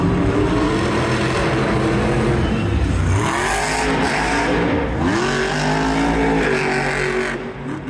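Monster truck's supercharged engine revving hard as the truck accelerates across the arena dirt, its pitch climbing and falling several times in the second half, then easing off near the end as the truck leaves the ramp.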